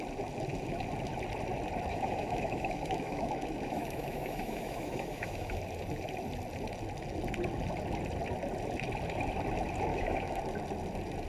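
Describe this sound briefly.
Muffled, steady underwater rushing noise picked up by a camera in a waterproof housing, with a few faint clicks scattered through it.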